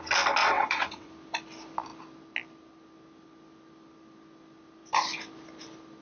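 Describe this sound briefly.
Diamond-painting coasters clicking and clattering against each other as they are handled and shuffled, in several short bursts.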